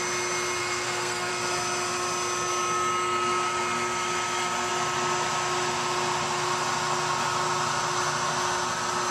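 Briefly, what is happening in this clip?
CNC router's spindle motor running and cutting wood as it surfaces off the waste of a glued-in male inlay piece, together with dust-collection suction through the brush dust shoe. A steady whine over an even rush of air.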